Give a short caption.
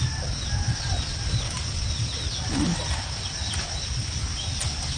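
Thin bamboo strips clicking and rustling as a basket is woven by hand, over a steady high-pitched drone.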